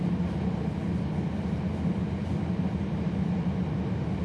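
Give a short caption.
Cummins ISL9 inline-six diesel of a 2011 NABI 40-SFW transit bus, heard from on board as a steady drone with its engine cooling fans running.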